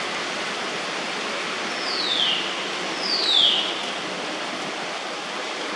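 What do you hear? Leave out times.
Steady outdoor hiss.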